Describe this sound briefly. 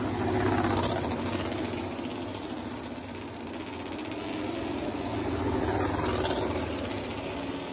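Grand Prix racing motorcycles running down the pit lane one after another. Each engine rises and falls in pitch as the bike passes, over a steady mix of engine sound.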